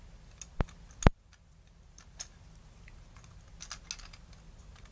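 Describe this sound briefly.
Small plastic and diecast toy-car parts clicking and tapping against each other as they are handled and fitted together.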